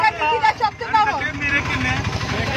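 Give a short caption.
A woman crying and speaking in distress, with another woman's voice alongside, over the low steady rumble of the vehicle they are riding in.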